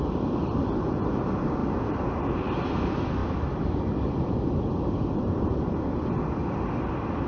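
Surf breaking and washing up a sandy beach: a steady rushing wash of waves.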